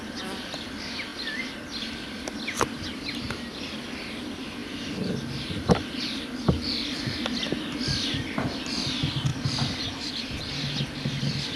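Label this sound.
bird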